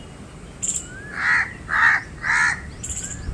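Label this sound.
crow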